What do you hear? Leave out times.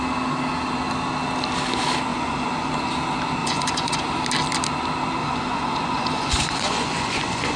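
Harbor Freight mini wood lathe running with a steady motor hum as it spins a square wood blank held in a chuck.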